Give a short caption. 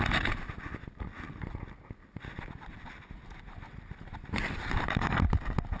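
Handling and wind noise from an action camera strapped to a running dog's harness: rough, jolting buffeting with scraping and knocking as the dog moves. It comes in long loud stretches.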